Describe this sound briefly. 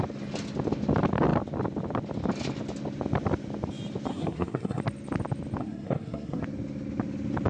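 Engine and road noise heard from inside a moving vehicle, with wind buffeting the microphone and frequent short knocks and rattles.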